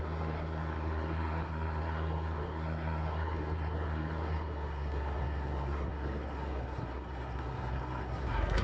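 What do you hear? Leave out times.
A car driving at a steady speed: a steady engine hum under road and wind noise.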